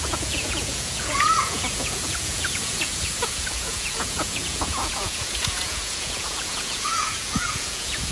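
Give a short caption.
Chickens clucking softly as they feed, with a few short calls and scattered light clicks of pecking.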